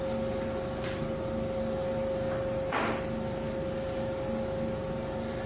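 Seat and guide machine's spindle motor running with a steady hum while it turns a tap in the chuck, cutting threads in a cylinder head hole; one sharp clack about two and a half seconds in.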